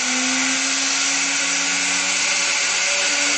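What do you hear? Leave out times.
Electric woodworking power tool's motor running.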